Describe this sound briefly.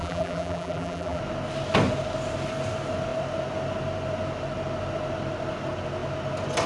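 Steady appliance hum with one constant tone, from the open countertop oven, broken by a few sharp clinks of metal tongs against the baking tray and plate.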